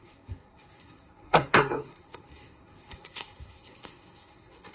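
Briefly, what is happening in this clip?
A small paper omikuji envelope being opened by hand and its contents taken out, with scattered paper rustles and crinkles.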